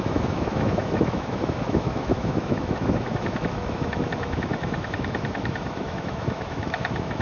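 Wind buffeting the microphone of a camera mounted on a moving motorcycle, with the motorcycle's engine running underneath as a low rumble.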